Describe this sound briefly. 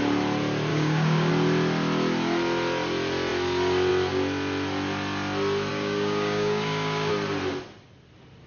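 A 632-cubic-inch big-block Chevy V8 with Holley EFI and a solid roller cam running loud on the engine dyno during a test pull.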